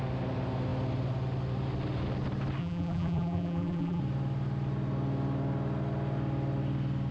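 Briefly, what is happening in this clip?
Boat engine running steadily while under way: a loud, constant droning hum that holds an even pitch and level throughout.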